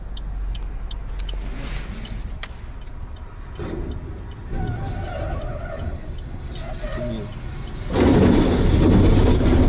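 Road and rain noise inside a moving car on a wet highway, with faint voices in the cabin. About seven and a half seconds in, a sudden loud rushing rumble as a semi-trailer slides past close alongside the car.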